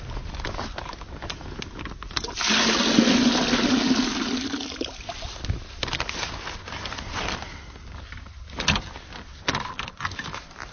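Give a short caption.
Maple sap poured from a plastic sap-collection bag into a bucket.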